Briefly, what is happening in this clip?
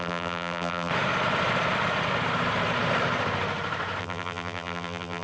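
Vladimirets T-25 tractor's two-cylinder air-cooled diesel running steadily while it hauls a loaded log trailer over soft ground.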